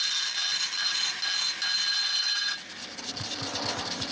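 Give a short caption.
Flex-shaft rotary tool (Foredom-type handpiece) spinning a burr against the aluminium engine case, a steady high-pitched whine over a grinding hiss as it cuts and blends the transfer port, with two brief breaks.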